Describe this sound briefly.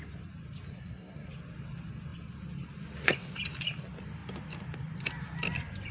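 Metal pipe fittings and a pipe wrench being handled at a water meter connection.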